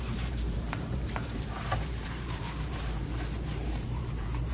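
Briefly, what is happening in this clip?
Gloved hands working wet spice paste into a whole raw fish on a plastic tray: soft squelches and crinkles of the plastic gloves.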